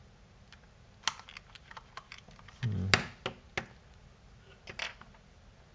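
Hard plastic clicks and taps as a hair straightener's spring-loaded hinge is worked apart by hand, the threaded hinge centre being pushed out. The clicks come irregularly, a sharp one about a second in and the loudest about three seconds in, just after a brief hum of voice.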